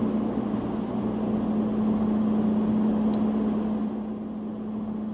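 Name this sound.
machine hum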